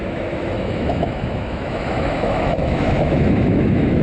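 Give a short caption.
Wind rumbling on a helmet-mounted GoPro's microphone while cycling, with road traffic passing alongside.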